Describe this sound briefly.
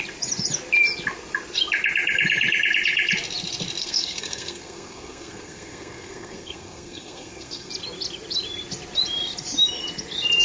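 Songbirds singing: many short chirps and whistled notes.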